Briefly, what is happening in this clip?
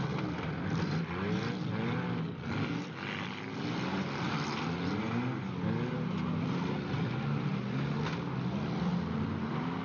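Many demolition derby cars' engines revving at once, their notes rising and falling and overlapping, with scattered crunching impacts as the cars ram one another.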